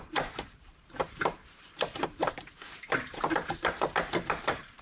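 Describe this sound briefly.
Rapid, irregular clicks and knocks of an E46 M3's water pump being wiggled and worked free by hand, knocking against the engine parts around it. The pump is held on by old RTV sealant, so it has to be rocked loose.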